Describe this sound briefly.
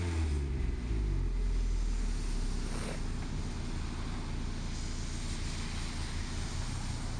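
Mazda Miata's engine revving hard and held at high revs while its summer tires spin for grip on snow.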